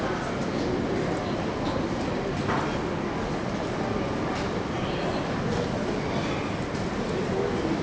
Sushi-Takeaway in der Wartehalle des Heilgenstadt Bahnhofs.